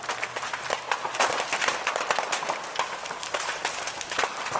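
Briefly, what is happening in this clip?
Large building fire crackling and popping as timber roof framing burns, with many sharp irregular cracks over a rushing noise that swells and fades.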